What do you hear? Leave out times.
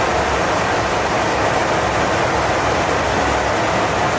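Flight-deck noise of a KC-135 Stratotanker in flight: a loud, steady rush of airflow and jet engine noise, with a faint steady whine through it.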